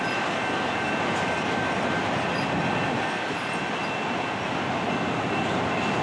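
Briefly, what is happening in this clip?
Autorack cars of a CN freight train rolling past.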